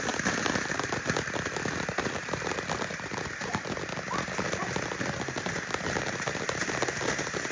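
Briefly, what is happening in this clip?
Consumer fireworks fountain spraying sparks: a continuous hiss thick with fine crackling.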